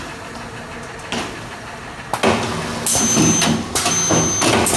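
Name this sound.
folding machine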